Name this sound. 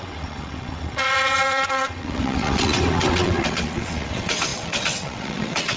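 train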